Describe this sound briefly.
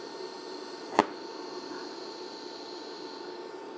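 Steady hiss of a scratch-started TIG arc from a small 110-volt inverter welder, fusing an eighth-inch overlapped plate joint at about 80 amps.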